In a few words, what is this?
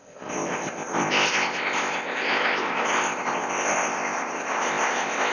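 firework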